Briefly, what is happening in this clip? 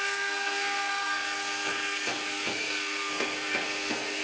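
Multi-spindle 4-axis CNC wood router running, its spindles giving a steady high whine while the cutters carve round wood blanks turning on the rotary axis.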